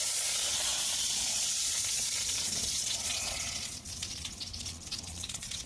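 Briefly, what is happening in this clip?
Floured rabbit pieces frying in hot oil in a pan.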